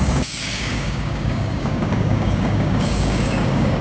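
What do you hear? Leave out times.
GO Transit diesel push-pull trains (MP40 and F59PH locomotives with bilevel coaches) moving through the station tracks: a heavy diesel engine rumble under drawn-out, wavering wheel squeal from the wheels grinding on curved track.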